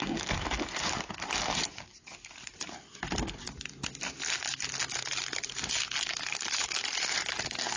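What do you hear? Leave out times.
Trading card packs being torn open and their wrappers crinkled by hand.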